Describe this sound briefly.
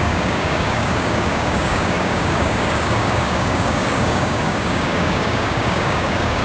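Steady rushing of river water flowing under a stone bridge.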